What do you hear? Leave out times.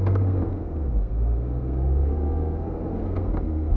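Car engine and road noise heard from inside the cabin as the car pulls away and accelerates.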